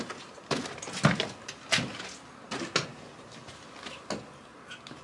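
Footsteps of shoes climbing stone steps and crossing loose stone rubble: irregular steps and scuffs, one or two a second, growing sparser near the end.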